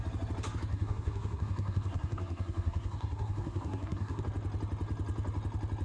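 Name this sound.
ATV engine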